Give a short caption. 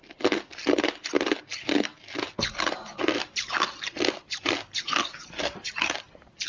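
Hard ice being bitten and chewed: fast, irregular crunching and cracking of frozen ice between the teeth, almost without pause.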